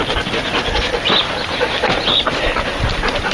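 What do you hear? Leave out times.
Belgian Malinois puppy rummaging through a pile of cardboard boxes: irregular rustling, scraping and crinkling of cardboard, with a dog panting.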